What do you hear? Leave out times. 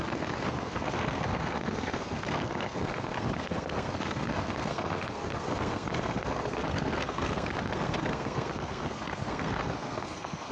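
Wind rushing over the microphone from the doorway of a moving passenger train, with the wheels rattling and clicking over the rails underneath. The noise is loud and continuous, dotted with sharp clicks throughout.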